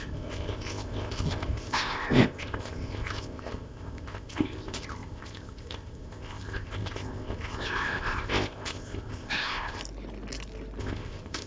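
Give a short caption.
Close-miked eating sounds of koshari: a man chewing and biting mouthfuls in irregular bursts, with a few sharp clicks.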